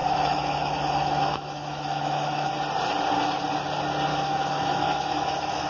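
Air compressor running steadily while a gravity-feed paint spray gun hisses, the hiss dipping briefly about one and a half seconds in.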